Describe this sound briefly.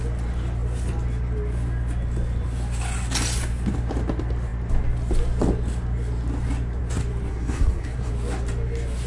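Cardboard case and boxes being handled and moved.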